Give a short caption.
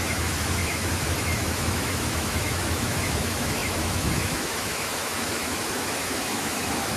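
Touchless automatic car wash spraying a car with high-pressure water jets: a steady, loud hiss of spray and water drumming on the car.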